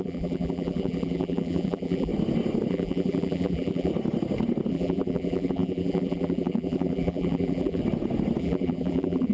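Narrow gauge steam locomotive No. 4 Loch, a Beyer Peacock 2-4-0 tank engine, running at a good pace. Its exhaust beats come rapidly and evenly, mixed with the running noise of the wheels on the rails, steady throughout.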